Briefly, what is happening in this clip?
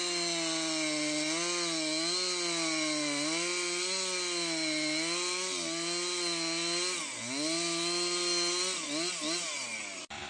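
Gas chainsaw running at full throttle while bucking a large log. The engine pitch dips and recovers again and again as the chain bites into the wood under load.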